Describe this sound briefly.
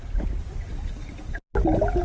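Water gurgling and sloshing in repeated surges, heard from a camera underwater, with two brief dropouts where the sound cuts out for an instant.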